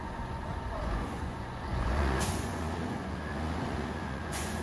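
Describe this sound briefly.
Self-propelled modular transporter (SPMT) machinery running under a heavy load.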